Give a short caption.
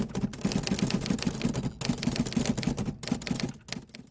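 Manual typewriter typing.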